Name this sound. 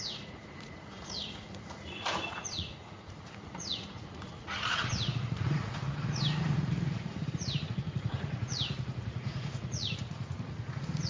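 bird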